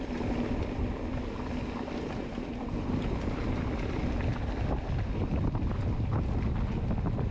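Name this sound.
wind noise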